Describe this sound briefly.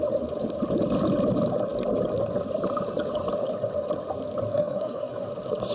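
A scuba diver breathing through a regulator, heard underwater.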